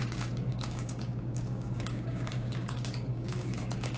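The shiny foil wrapper of a baseball card pack crinkling as it is pulled open and the cards slid out: a string of short crackles and rustles. A steady low hum runs underneath.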